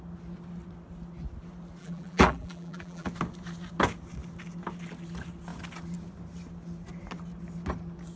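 Small children jumping and running on a wooden slatted play ramp: scattered thumps of landings and footsteps, the loudest about two and a half seconds in, over a steady low hum.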